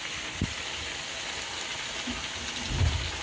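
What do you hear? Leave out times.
Hot oil sizzling steadily around stuffed karchikai pastries deep-frying in an iron kadai. A few light knocks sound over it.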